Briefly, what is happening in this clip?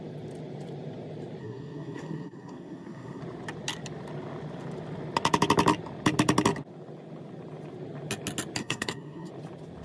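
Chicken curry broth boiling in an aluminium pot on the stove, a steady bubbling hiss. Over it come a few bursts of rapid sharp clicking clatter.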